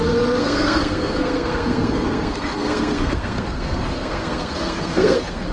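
Electric motor of a Kawasaki KX 85 dirt bike converted with a Wired Off-road GK-85 kit whining under throttle, its pitch holding steady and then easing off about halfway through, with a quick rise and fall near the end. Wind and ride noise sit underneath.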